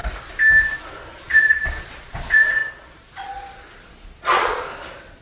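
Workout interval timer sounding a countdown: three short high beeps about a second apart, then a lower final beep marking the end of the exercise interval. Under them are soft thuds of jump squats landing on an exercise mat, and a loud exhale follows near the end.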